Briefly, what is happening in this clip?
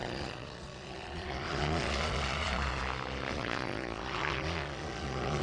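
Two Mikado Logo 700 electric RC helicopters flying 3D aerobatics: main rotor blades whirring with the electric motors' whine.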